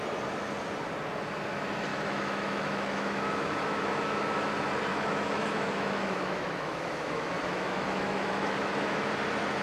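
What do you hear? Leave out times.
Diesel engine of a Junttan PM25 piling rig running steadily, its pitch stepping up and down several times.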